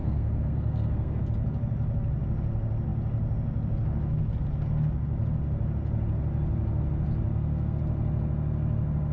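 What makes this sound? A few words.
truck engine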